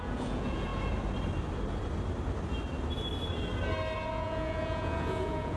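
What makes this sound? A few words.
train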